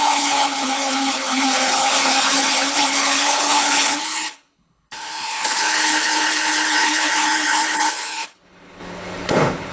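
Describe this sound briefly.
Craftsman 20-volt brushless cordless oscillating multi-tool buzzing with a steady high whine as its blade plunge-cuts through wooden floor blocking.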